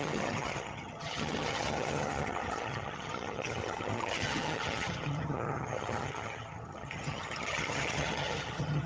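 Small waves washing on the shore with wind on the microphone. The wash swells and fades every couple of seconds, and a low wind rumble builds near the end.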